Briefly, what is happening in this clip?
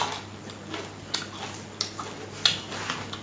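Close-miked eating: soft, irregular wet clicks and smacks of chewing and of fingers mixing rice and fish curry on a steel plate, with a couple of sharper clicks, over a faint steady low hum.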